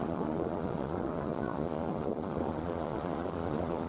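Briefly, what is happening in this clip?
Wind buffeting the microphone on the deck of the JR Miyajima ferry under way, over a steady rush of water and the low hum of the ferry's engine.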